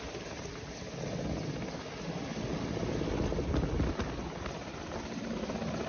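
Mi-17-type twin-turbine military transport helicopter hovering low, with loud, continuous rotor and turbine noise that swells to its loudest about three and a half seconds in.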